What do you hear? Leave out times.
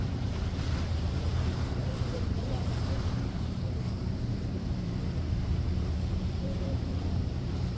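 Steady low drone of a large catamaran ferry's engines under way, mixed with wind buffeting the microphone and the wash of choppy water.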